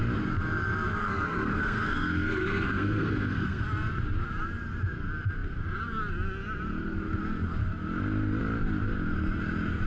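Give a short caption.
Motocross bike engine heard onboard, revving up and down through the gears at race pace, with steady wind and rattle noise over the camera and a few sharp knocks.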